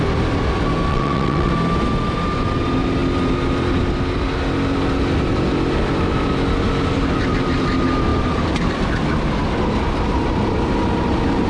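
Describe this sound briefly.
Racing kart engine running at high revs under steady noise.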